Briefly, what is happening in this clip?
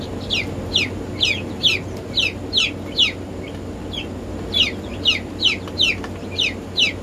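Black Marans chicks peeping: many short, high, downward-slurred peeps in quick runs, with brief lulls between runs, over a steady low hum.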